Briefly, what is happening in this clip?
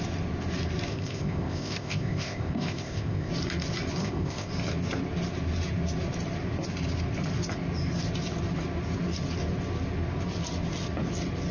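Wooden pestle crushing and grinding fresh sweet corn kernels on a wooden plate: many rapid, uneven soft knocks and wet squishing of kernels, over a steady low hum.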